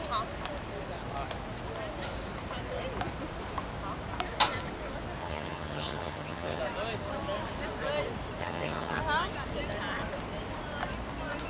Ping Pong tables at Bryant Park.
New York, USA